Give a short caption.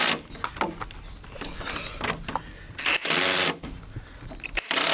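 Cordless drill driving screws into the wooden slats of a cast-iron bench, in three short bursts of motor whine with pauses between.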